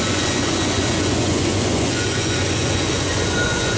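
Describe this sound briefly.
A freight train passing close by.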